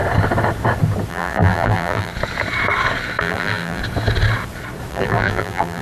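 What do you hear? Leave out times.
Water slapping against a small inflatable boat.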